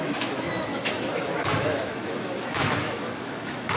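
A basketball bounced three times on a hardwood gym floor, about a second apart: a shooter's dribbles at the free-throw line before a free throw.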